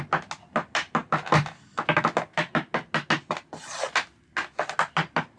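Tap dancing on a wooden floor in 26-year-old Capezio tap shoes: a quick, uneven run of sharp metal taps, several a second, with a short scraping slide about three and a half seconds in. The toe taps are the shoes' original metal plates, worn thin, and the heel taps have been ground flat.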